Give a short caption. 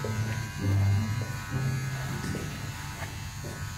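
Straight razor scraping through lathered beard stubble, over a steady electric buzz and low murmured voices.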